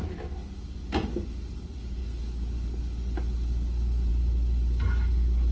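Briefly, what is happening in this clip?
A serving spoon scraping and knocking against a frying pan and a plate as scrambled eggs are dished out: a handful of sharp clacks.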